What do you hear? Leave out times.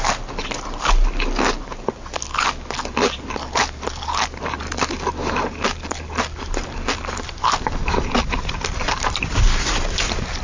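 Someone chewing a mouthful of cornflake-crusted fried fish sandwich: a run of irregular, crisp crunches as the coating breaks between the teeth.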